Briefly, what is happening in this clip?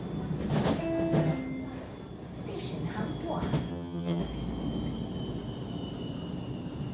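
Onboard a CSR Zhuzhou "AMY" light-rail train running: a steady rumble of wheels on rail.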